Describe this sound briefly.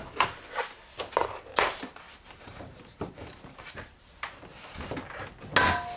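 Plastic toe kick grille on a refrigerator being pried up and pulled off by hand: a run of plastic clicks, knocks and rattles.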